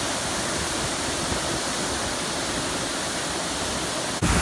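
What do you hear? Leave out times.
Water rushing through the raised gate of a river dam's spillway.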